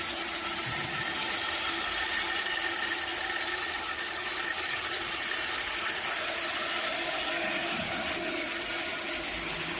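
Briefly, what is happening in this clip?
Capsule sorting and polishing machine running.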